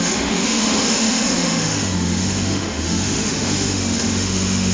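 A small truck's engine running steadily at idle: a constant low hum.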